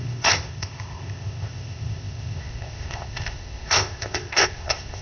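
Clicks from the front-panel controls of a Tektronix 213 DMM oscilloscope being worked by hand, over a faint steady low hum. There is one sharp click about half a second in, then a second sharp click about four seconds in followed by a few lighter ones.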